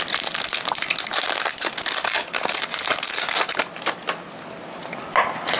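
Foil booster pack wrapper crinkling and tearing as the pack is opened: a dense crackle for about four seconds, then quieter rustling and a single sharp click near the end.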